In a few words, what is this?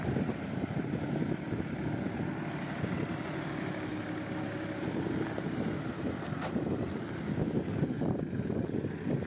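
tractor engine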